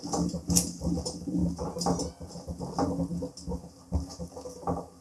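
Sweet saffron rice simmering in a kadhai in milk and sugar syrup, bubbles popping as a silicone spatula stirs and scrapes through it: a run of small, irregular pops and clicks.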